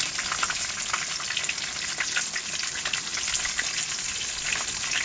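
Pieces of fish frying in oil in a pan: a steady sizzle thick with small crackles and pops.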